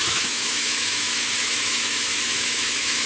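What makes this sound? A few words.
frying vegetables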